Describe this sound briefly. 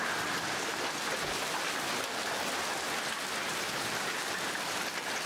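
Hail and heavy rain pelting down in a dense, steady clatter.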